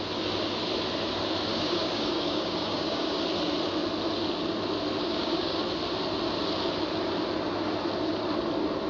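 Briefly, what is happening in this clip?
Wieland FS-216 industrial wet-dry vacuum cleaner running steadily, its hose nozzle sucking metal chips and coolant off a machine tool's work area, with a constant low hum under the suction rush.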